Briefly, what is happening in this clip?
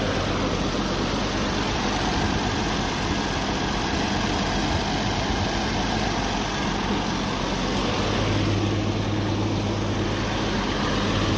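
1951 Oliver 77 tractor's six-cylinder engine idling steadily, heard up close beside the hood.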